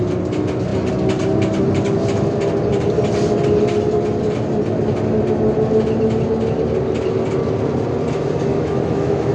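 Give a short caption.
Trolleybus running, heard from inside the passenger cabin.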